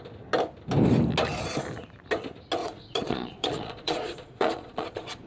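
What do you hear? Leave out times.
Metal spatula scraping and clinking against a metal pan while stirring dry, roasted mustard oil cake.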